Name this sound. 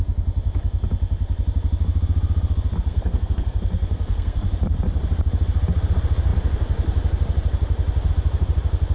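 motorcycle engine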